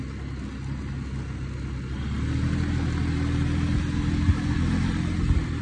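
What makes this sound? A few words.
ATV engine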